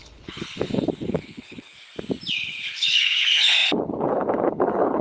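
Birds chirping briefly about two seconds in, after a few scattered knocks. Near the middle a loud, steady rushing noise starts abruptly and carries on.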